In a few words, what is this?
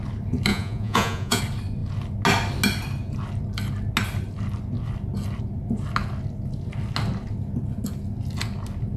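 spoon and bowl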